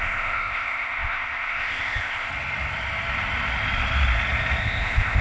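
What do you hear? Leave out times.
Yamaha FJ-09 (Tracer 900) motorcycle's inline three-cylinder engine with stock exhaust, ridden on a test run.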